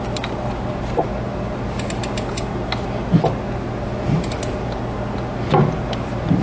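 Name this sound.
wrench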